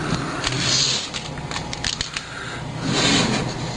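Foil trading-card pack wrapper crinkling and rustling in two louder bursts, about a second in and again past three seconds, with a few light clicks of card stock being handled between them.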